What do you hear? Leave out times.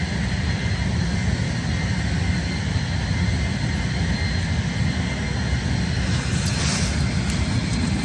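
Steady low rumbling noise with no distinct pitch.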